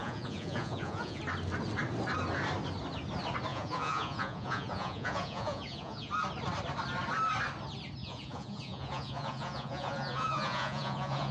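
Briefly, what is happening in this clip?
Flock of chickens clucking continuously while feeding, with many small clicks of pecking on the floor.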